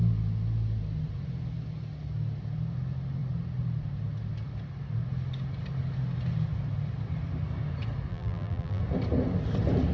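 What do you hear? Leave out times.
An engine running steadily with a low drone, with a few faint clicks over it.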